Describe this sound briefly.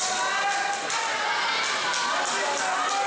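Hubbub of many people talking at once, echoing in a large indoor swimming hall, with scattered short sharp clicks.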